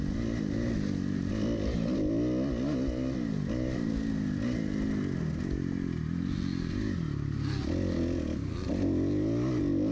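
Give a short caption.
Kawasaki dirt bike engine under way on a trail, heard close up from the rider's helmet camera, revving up and falling back over and over as the rider works the throttle and gears.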